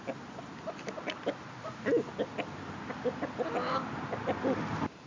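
Chickens clucking: a run of short, separate clucks, a few of them arching up and down in pitch. A steady background noise under them drops away suddenly about four and a half seconds in.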